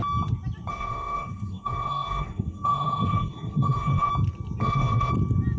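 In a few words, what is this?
level crossing buzzer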